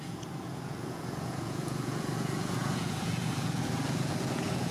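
A small engine running steadily with a low, fast pulsing, slowly growing louder.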